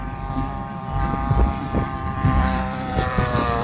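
Radio-controlled aerobatic biplane's 100 cc engine and propeller droning in flight, the pitch sliding slowly down as it passes. Low rumbling thumps run underneath.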